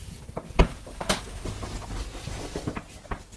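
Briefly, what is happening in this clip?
Scattered clicks and taps of a pen drawing a diagram, with a few light strokes between them.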